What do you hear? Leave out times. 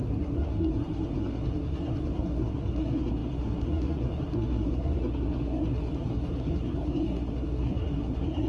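Steady drone inside a Metrolink commuter train coach: a constant low hum with a deep rumble under it, holding an even level.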